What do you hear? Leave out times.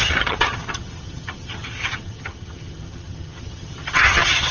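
Intermittent rustling and scraping handling noises in several short clusters.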